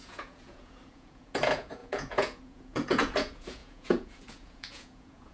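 Metal clunks and clatter as a diesel heater on its steel mounting bracket is handled and set down onto a steel stand on a workbench. A run of knocks comes in the middle, ending with one sharp knock.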